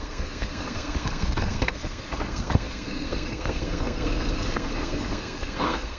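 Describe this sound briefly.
Mountain bike descending rough, rocky singletrack: tyres rumbling over dirt and rock with a constant irregular clatter of knocks from the chain, suspension and frame.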